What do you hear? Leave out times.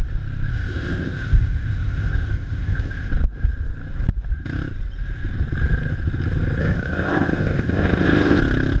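Racing ATV engine running hard, with the throttle rising and falling and a few brief let-offs. The machine rattles and scrapes over rough off-road trail.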